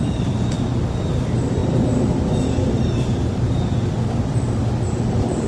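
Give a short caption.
Outdoor ambience: a bird's short, high chirps repeating again and again over a steady low background noise.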